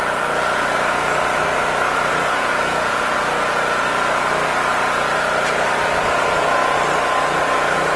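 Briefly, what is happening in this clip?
An engine running steadily at an even pitch over a steady hiss of heavy rain and wind.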